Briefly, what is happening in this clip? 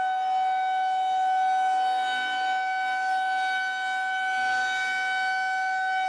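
Federal Signal 2001-130 rotating outdoor warning siren sounding a steady, single-pitched alert tone for a test. Its horn turns on the pole, so the loud tone swells and fades gently as it sweeps round.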